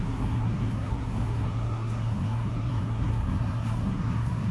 Montreal: Queen Mary & Victoria - Queen Mary & Victoria
equipment used: M-Audio MicroTrack II
exploring stream on chemin queen mary